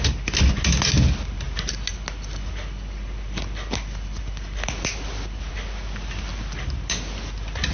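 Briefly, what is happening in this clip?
Irregular sharp metallic clicks and clinks of pliers and a steel split ring knocking against aluminium leg pins, as a rubber ball foot is worked off the ring by hand.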